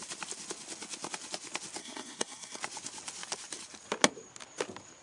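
Plastic Tupperware container being shaken to coat fish fillets in seasoning: a fast, even rattle of knocks that stops about four seconds in, followed by a couple of sharp knocks near the end.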